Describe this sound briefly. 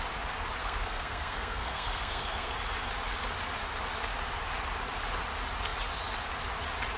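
Steady rain, an even hiss.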